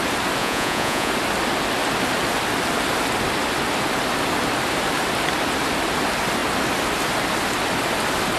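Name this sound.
river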